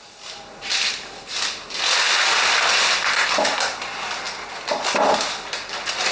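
A sheet of paper rustling and crinkling as it is handled and lifted from a worktop, in a run of noisy bursts with a sharp crackle about five seconds in.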